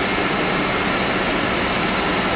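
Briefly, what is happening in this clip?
Steady machinery drone of an air-conditioning plant room: an even roar with a constant high whine over it, unchanging throughout.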